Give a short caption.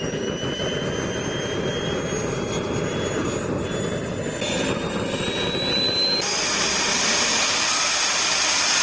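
Small factory-built model-aircraft turbojet of about 8 kg thrust starting up.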